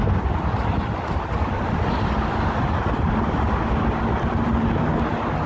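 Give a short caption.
Outdoor street ambience: passing road traffic and wind rumbling on a phone's microphone.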